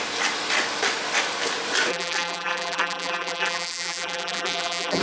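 Hand pepper mill being twisted over a frying pan, its grinding clicks coming evenly about three times a second, over the steady sizzle of ground chicken frying.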